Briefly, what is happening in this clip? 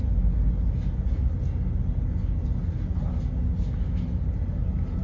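Steady low rumble of a ship's machinery, with a faint steady hum above it and a few small clicks.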